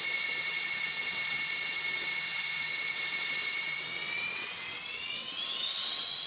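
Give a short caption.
Twin turbofan engines of a Sukhoi Su-30 fighter running on the ground with a high whine.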